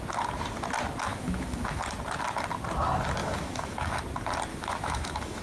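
A plastic 3x3 speed cube being turned by hand: faint, irregular clicks and clacks of its layers snapping round, a few a second, with a short stretch of rattling about two and a half seconds in.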